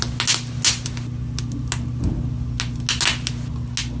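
Red slime squeezed through a metal press, popping and crackling in about a dozen sharp, irregular pops, bunched at the start and again near the end. A steady low hum runs underneath.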